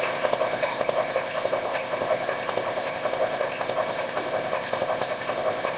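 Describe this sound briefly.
HX 508 automatic computer wire stripping machine running, feeding, cutting and stripping insulated wire with a steady mechanical whir.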